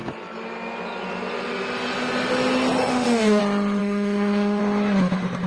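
Citroën C3 Rally2 rally car's turbocharged four-cylinder engine running at high revs and growing louder as it comes closer. Its pitch drops in two steps, once about halfway through and again near the end.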